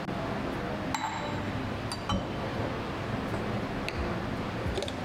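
Light clinks and taps of a glass tumbler and a wooden spoon on a stone countertop. The sharpest, about a second in, rings briefly like glass; a few softer taps follow at irregular intervals.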